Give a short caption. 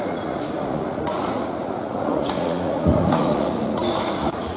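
Badminton rally in a large indoor hall.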